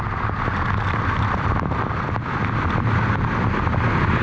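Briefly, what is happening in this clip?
Touchless automatic car wash gantry spraying high-pressure water over a pickup's roof and a rooftop cargo bag, a steady rushing hiss of spray with a low rumble under it, heard up close in the spray.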